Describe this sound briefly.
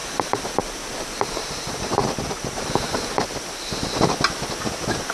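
Irregular light clicks and knocks of metal outboard housings being worked against each other as the Honda 8 hp midsection is fitted back into place.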